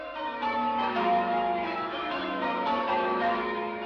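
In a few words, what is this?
church bell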